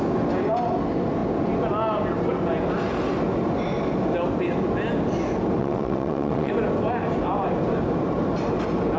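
Steady roar of a glassblowing hot shop, from the gas-fired glory hole burners and the furnace ventilation, with faint indistinct voices in the background.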